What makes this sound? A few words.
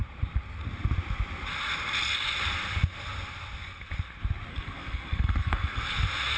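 wind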